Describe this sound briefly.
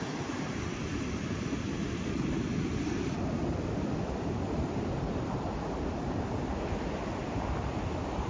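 Ocean surf breaking and washing up a sandy beach, a steady rushing noise that swells and eases with the waves. The tone of the recording changes abruptly several times as the phone switches between its rear cameras.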